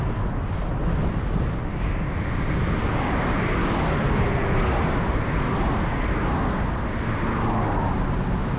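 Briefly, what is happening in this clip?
Steady road and engine rumble of a car driving in traffic.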